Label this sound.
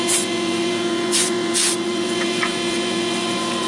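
spray can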